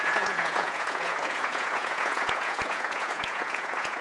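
A roomful of people applauding, a dense even clapping that tails off slightly toward the end.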